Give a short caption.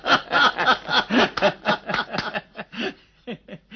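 Two men laughing together.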